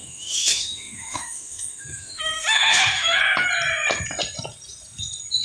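A rooster crowing once, starting about two and a half seconds in and lasting over a second, over scattered crackles of dry leaves and twigs underfoot.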